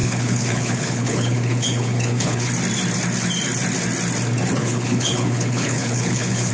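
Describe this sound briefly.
Electric bakery dough roller running steadily with a loud, low motor hum as monay bread dough is passed between its rollers.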